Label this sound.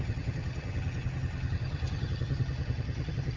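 motorcycle engine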